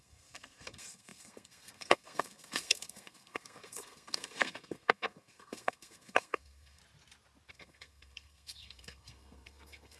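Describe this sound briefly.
Bamboo slats and wooden poles clicking, knocking and rattling as they are fitted and tied onto a wooden frame, in irregular bursts.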